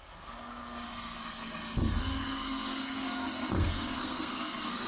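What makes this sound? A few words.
cordless screwdriver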